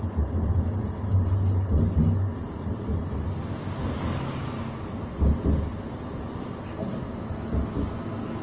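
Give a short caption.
Edinburgh tram (CAF Urbos 3) running along its street track, heard from inside the passenger cabin.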